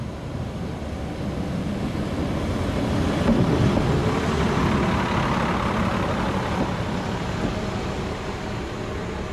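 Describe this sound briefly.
HSB narrow-gauge diesel railcar approaching and passing close by.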